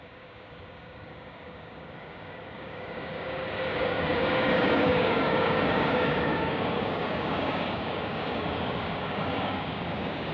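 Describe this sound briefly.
Freight train rolling through a station behind an SNCF-built E436 (BB 36000-class) electric locomotive, with the rumble of wheels on rail.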